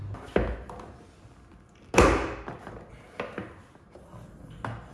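Plastic knocks and clicks as a Hozelock hose reel is handled and its winding handle is pushed into the drum, with one loud clunk about two seconds in and a few lighter knocks after.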